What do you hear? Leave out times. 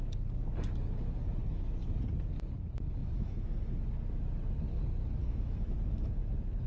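Fishing boat's engine running steadily as a low rumble, with wind buffeting the microphone.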